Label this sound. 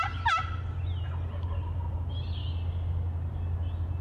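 turkey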